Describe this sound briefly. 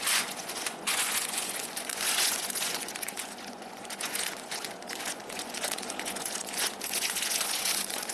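Thin clear plastic packaging bag crinkling and crackling as it is handled and cut open with scissors. The crackling is dense with many sharp strokes.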